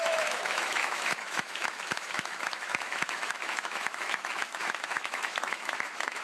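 Audience applauding, loudest at the start and thinning toward the end, where separate claps stand out more.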